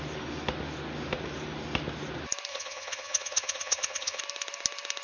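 Hand bicycle tire pump being worked to inflate a lawn tractor tire, air hissing with the strokes. About two and a half seconds in, the sound turns abruptly to a fast run of light clicks.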